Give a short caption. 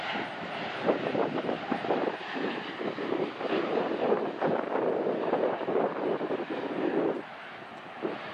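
Jet engine noise from an American Airlines Boeing 787 passing on final approach with its landing gear down. The sound swells and fades unevenly.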